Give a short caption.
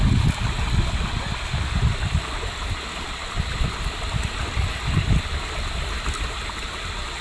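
A river running over stones, a steady rushing hiss.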